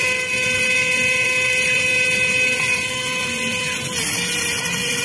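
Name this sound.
toy motor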